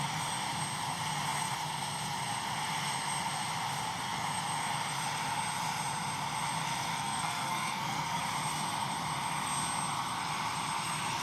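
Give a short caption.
PZL W-3 Sokol helicopter's turboshaft engine starting up.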